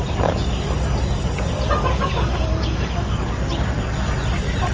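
Chickens clucking now and then in the background over a steady low hum.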